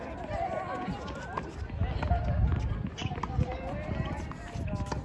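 Indistinct voices of several people talking at a distance, with a few short, sharp clicks scattered through.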